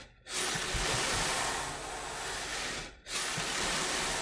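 A steady hiss that cuts out briefly twice.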